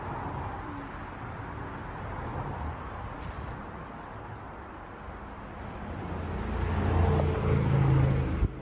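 A motor vehicle's engine, heard over a steady hiss of background noise, grows louder over the last few seconds and then cuts off abruptly near the end.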